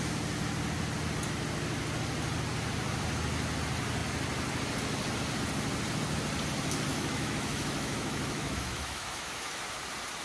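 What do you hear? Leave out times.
Automatic car wash machinery running with a steady low hum under a loud hiss.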